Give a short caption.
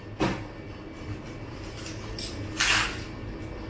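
Handling noises from unpacking a folding bicycle: packing material being pulled off the frame and parts being moved, heard as about a dozen scattered short rustles, clicks and knocks.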